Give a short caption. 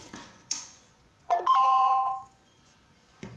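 Industrial lockstitch sewing machine running in three short bursts of stitching.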